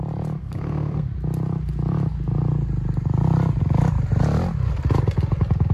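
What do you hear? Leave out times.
Off-road motorcycle engine running under throttle, with frequent knocks and clatter over it.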